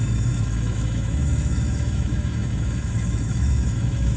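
Glassworking bench torch flame burning steadily while glass is reheated in it: a continuous low rushing noise with a rumble underneath.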